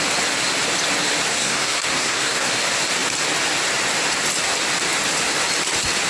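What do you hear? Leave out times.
Smouldering wood fire giving a steady hiss with scattered sharp crackles and pops, as sticks rake through the embers and ash.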